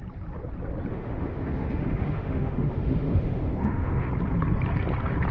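Underwater ocean ambience fading in: a steady low rushing, gurgling wash of water, with faint drawn-out tones joining about four seconds in.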